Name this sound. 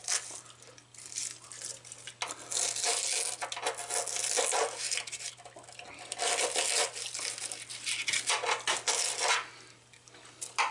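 metal tool scraping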